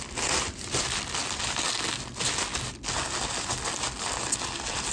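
Wrapping crinkling and rustling in irregular bursts as a wrapped piece of jewelry is unwrapped by hand, loudest about two seconds in.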